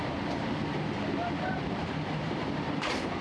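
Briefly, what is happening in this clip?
Interior of a moving 12-series passenger coach: the steady rumble of the wheels on the track mixed with the hum of the Suhafu 12's underfloor diesel generator engine.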